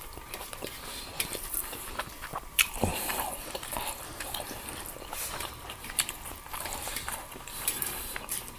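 Two people chewing a meal of rice and fish soup eaten by hand, with frequent small, irregular mouth clicks.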